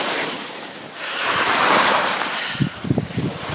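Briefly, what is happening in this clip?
Skis hissing over snow in about three swelling and fading swooshes, with wind rushing over the microphone as the skier moves downhill.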